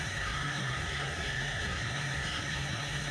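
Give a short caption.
Snowmobile engine running at a steady trail-riding speed, a steady drone whose pitch drifts slightly up and down.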